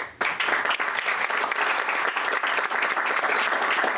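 Audience applauding: a few separate claps, then within about half a second dense, steady clapping from many hands.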